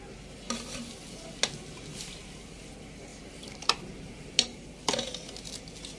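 A steel spoon ladling chicken and potato curry into a ceramic serving bowl: wet spooning sounds with about five sharp clinks of the spoon against the dishes.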